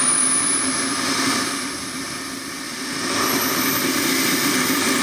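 Radio-controlled model jet's small turbine engine running, a loud rushing roar with a thin high whine that slowly rises in pitch as it spools up. The roar eases a little about two seconds in and builds again a second later.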